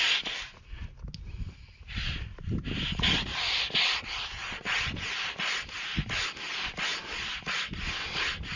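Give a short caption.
Hand pump inflating an inflatable stand-up paddleboard through its hose: rapid, even pumping strokes of rushing air.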